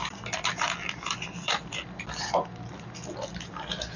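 Grey plastic courier mailer bag being cut open and handled, a run of short crinkles and crackles as the packaging is pulled out.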